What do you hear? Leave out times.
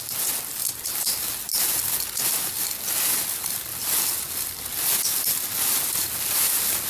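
A thin plastic shopping bag crinkling and rustling as hands twist and handle it, with irregular sharp clicks.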